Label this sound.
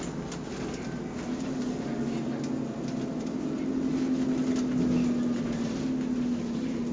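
cooling fan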